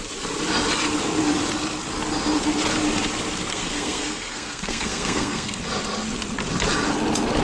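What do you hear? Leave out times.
Mountain bike rolling down a wet dirt singletrack: tyre noise and the bike rattling over the bumps, with a low rumble and a hum that swell and fade with speed.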